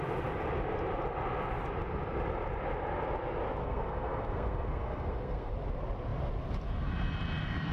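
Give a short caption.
Boeing 737-200's Pratt & Whitney JT8D turbofans during landing rollout: a loud, steady roar.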